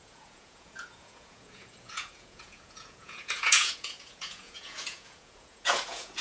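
Handling noises of small cosmetic packaging: a few light clicks and taps, the loudest a little under three and a half seconds in, then denser rustling and clatter from about five and a half seconds in as items in the box are moved about.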